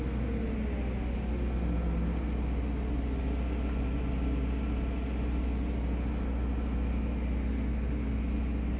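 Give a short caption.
Kato mobile crane's diesel engine running steadily up close, a loud even drone with a strong low hum that cuts in abruptly.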